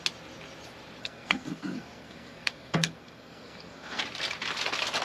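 A few sharp clicks and a knock from a plastic water bottle being handled and set down on a wooden picnic table, then aluminium foil crinkling and rustling steadily as it is unwrapped, from a little past halfway.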